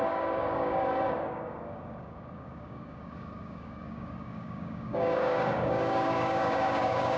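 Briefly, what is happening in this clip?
CSX GE ES44AC freight locomotive sounding its air horn for a grade crossing: two long blasts.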